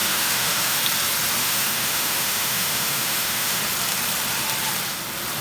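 Stir-fry sizzling steadily in a hot pan, easing slightly about four and a half seconds in.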